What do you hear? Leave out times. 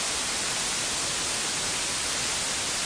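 Steady running noise of an automatic steel-sheet cutting line.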